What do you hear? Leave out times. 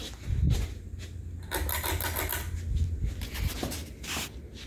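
Pull-chain speed switch on a Hunter Silent Breeze ceiling fan being handled and pulled.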